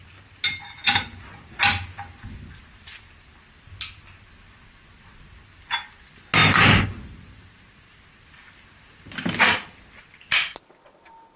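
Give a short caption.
Metal tools and Mercedes-Benz OM 615 cylinder-head parts clinking and knocking against each other and the steel workbench during assembly.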